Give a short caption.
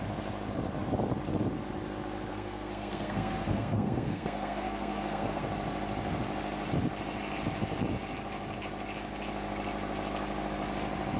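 A tuna longline fishing boat's engine running with a steady drone, with scattered knocks and clatters over it.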